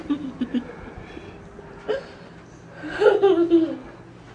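A small child giggling in short bursts, with a louder, gliding laugh about three seconds in.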